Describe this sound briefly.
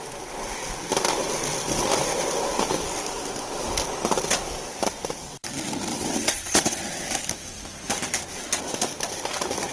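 Skateboard wheels rolling on concrete, with repeated sharp clacks as the board is popped and lands during tricks.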